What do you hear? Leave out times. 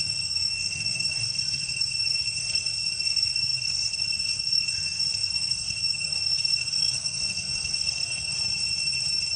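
Steady, high-pitched insect chorus, droning unbroken in several even tones, over a faint low rumble.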